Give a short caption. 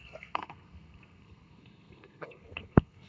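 Water lapping against a small wooden boat, with scattered light clicks, taps and splashes from a wet fishing net being hauled in over the side and picked by hand.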